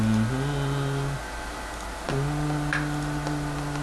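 A low voice humming a slow tune in long held notes, breaking off briefly in the middle, with a couple of faint clicks.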